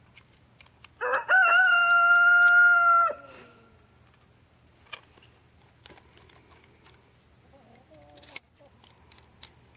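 A rooster crowing once, loud and about two seconds long, starting a little over half a second in: the pitch rises quickly, holds steady, then drops off at the end. A shorter, fainter call follows about seven and a half seconds in.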